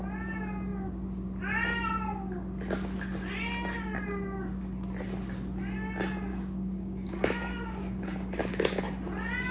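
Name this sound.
cat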